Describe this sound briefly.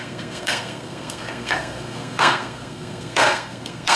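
Plastic retaining clips of an Asus Eee Slate tablet's back panel snapping loose one after another as the case seam is pried open.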